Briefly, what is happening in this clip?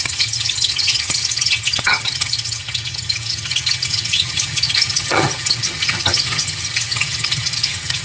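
Chopped garlic sizzling in hot oil in a wok, stirred with a metal ladle that clinks and scrapes against the pan now and then.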